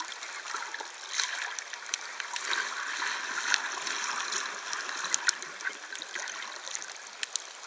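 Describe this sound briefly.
Underwater sound picked up by a submerged camera over a coral reef: a steady watery hiss scattered with many sharp clicks.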